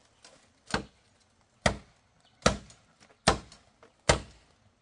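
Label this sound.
chopping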